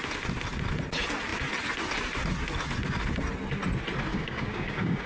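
Bicycle rolling along a snowy road: a steady rumble of the tyres with many small, irregular clicks and rattles.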